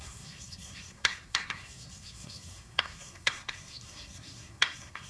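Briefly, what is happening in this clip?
Chalk writing on a blackboard.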